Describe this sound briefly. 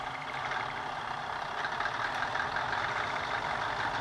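Kominato Railway KiHa 200 diesel railcar engine idling at the station.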